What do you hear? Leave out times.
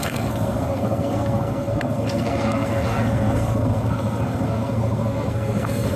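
Wet gill net being hauled hand over hand out of a river into a wooden canoe, water splashing and dripping off the mesh, with a few light knocks. A steady low engine hum runs underneath.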